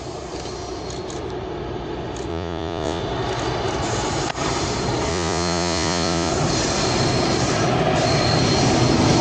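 VR Class Dv12 diesel-hydraulic locomotive hauling a short freight train of covered wagons, its engine and the rolling wagons growing steadily louder as the train approaches and draws level.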